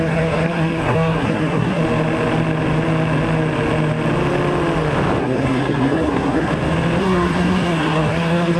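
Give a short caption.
DJI Phantom quadcopter's motors and propellers whining steadily, heard close up from the GoPro mounted on the drone.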